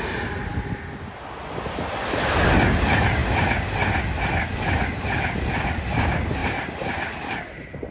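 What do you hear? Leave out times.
A train passing at speed.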